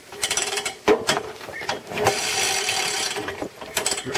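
A small UD-1 engine, bought as scrap and never overhauled, being cranked over by hand on its first start attempt. There are several sharp pulls with a ratcheting, scraping mechanical noise, and the engine does not run on its own yet.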